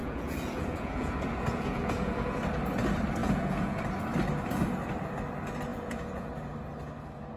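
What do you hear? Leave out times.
SS8 electric locomotive passing through the station tracks.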